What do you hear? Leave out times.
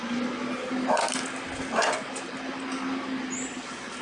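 A felt-tip marker squeaks across the plastic housing of a cordless circular saw in two short strokes.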